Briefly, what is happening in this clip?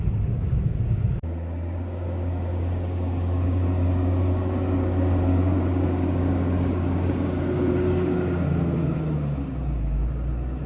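Steady, dense low rumble of heavy farm machinery while a Claas forage harvester chops maize alongside a tractor and trailer.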